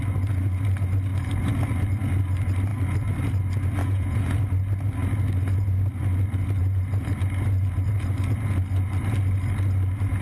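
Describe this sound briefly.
Steady loud low rumble of road vibration and wind picked up by a seat-post-mounted GoPro Hero 2 while cycling on wet streets.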